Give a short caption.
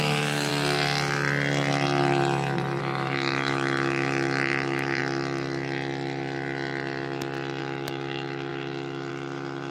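Road traffic on a highway.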